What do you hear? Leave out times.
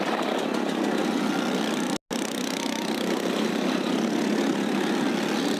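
Motorcycle engines running steadily at idle with small swells of revving.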